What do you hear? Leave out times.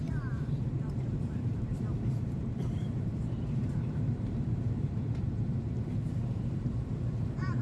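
Steady, deep cabin roar inside an Airbus A330-300 on descent, from airflow over the airframe and its Rolls-Royce Trent 772B engines, heard from a window seat behind the wing.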